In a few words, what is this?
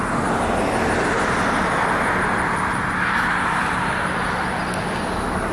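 car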